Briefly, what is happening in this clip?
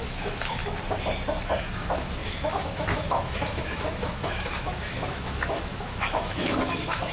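Close-up eating sounds: chewing and lip smacks while eating rice and fried chicken by hand, with small wet clicks.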